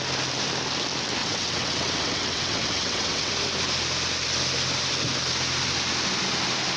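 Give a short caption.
Heavy downpour.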